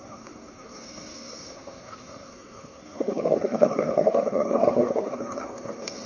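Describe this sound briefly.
Scuba diver breathing through a regulator underwater.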